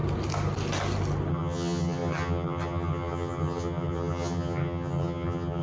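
Metal spoon scooping and packing minced-meat filling into a hollowed bell pepper: a handful of short clicks of the spoon and soft squishing of the stuffing, over a steady low hum.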